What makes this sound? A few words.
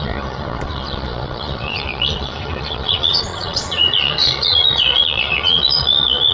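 songbirds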